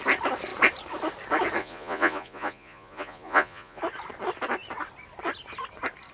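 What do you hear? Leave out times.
A flock of mallard ducks quacking and chattering in quick runs of short calls.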